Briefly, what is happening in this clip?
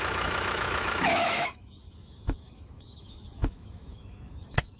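Tractor engine running steadily.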